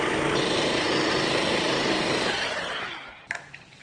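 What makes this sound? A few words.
machine polisher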